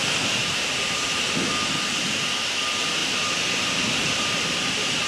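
Steady, loud din of construction-site machinery: a continuous hiss with a faint high tone that comes and goes.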